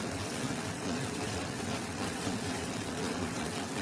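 Heavy rain falling steadily: an even, continuous hiss of downpour.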